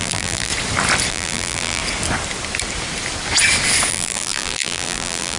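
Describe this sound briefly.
Fishing rod and reel being worked while retrieving a lure.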